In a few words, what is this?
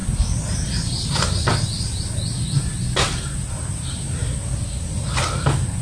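burpees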